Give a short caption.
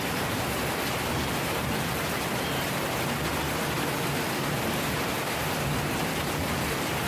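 Steady rain falling.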